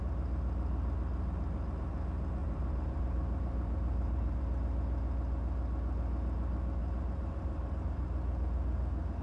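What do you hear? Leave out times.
A tugboat's 450-horsepower engines running at a constant speed: a steady, heavy low rumble with a steady hum above it that does not change.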